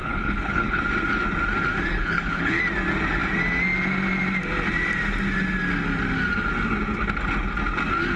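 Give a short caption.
Dirt-track race car engine running hard, heard loud from inside the cockpit.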